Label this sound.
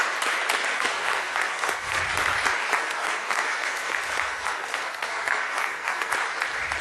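applause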